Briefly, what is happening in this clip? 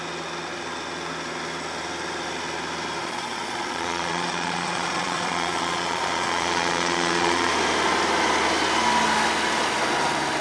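Kubota M6040SU tractor's diesel engine running steadily while it drives a rotary tiller through paddy mud.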